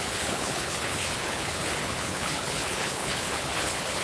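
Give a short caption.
Heavy rain falling steadily, water streaming off a roof edge and splashing onto a paved floor and potted plants.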